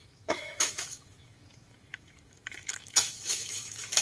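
A wet catch of water beetles and shrimp is shaken out of a mesh trap net into a plastic bucket: dripping water and rustling scrapes. It comes in two bouts, about half a second in and again from about three seconds in until near the end.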